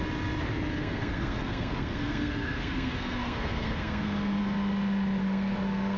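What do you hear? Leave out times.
A 2007 Honda CBR1000RR Fireblade's inline-four engine at high revs on a track lap, its pitch dipping and climbing as the throttle is rolled off and on through corners, with a steady rush of wind and road noise.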